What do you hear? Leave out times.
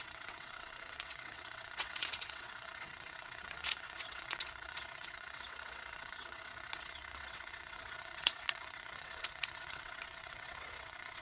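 Wooden domino blocks being placed on a tile floor: scattered sharp clicks and taps as the blocks are set down and touch one another, over a steady background hum.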